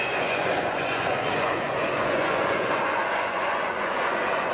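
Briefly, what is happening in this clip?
Jet engines of a Hawker Siddeley Nimrod, its four Rolls-Royce Spey turbofans, running during a low flypast.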